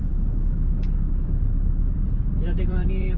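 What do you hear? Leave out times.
Diesel engine of a Scania heavy truck, heard from inside the cab while driving, a steady loud drone.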